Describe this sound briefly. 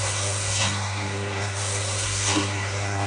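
Carpet-cleaning extraction stair tool drawn over carpeted stair treads.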